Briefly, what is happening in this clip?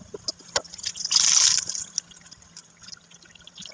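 Aloo samosas deep-frying in hot oil in a wok.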